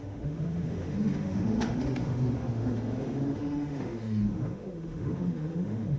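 Self-balancing hoverboard's hub motors humming as it is ridden and turned, the low hum wavering up and down in pitch, with a sharp click about two seconds in.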